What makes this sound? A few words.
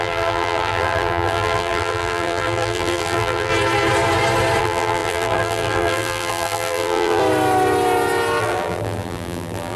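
freight train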